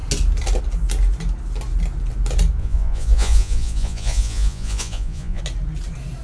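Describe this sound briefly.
Plastic shrink-wrap crinkling as it is torn and peeled off a small metal card tin, with repeated sharp clicks and taps of the metal tin and its lid being handled and pried open.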